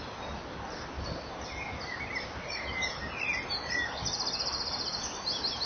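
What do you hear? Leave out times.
High-pitched bird calls.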